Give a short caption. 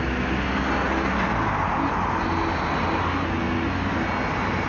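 A road vehicle passing.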